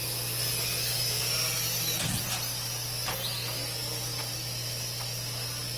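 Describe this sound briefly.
Small toy quadcopter drone flying, its tiny motors and propellers giving a high, wavering whine.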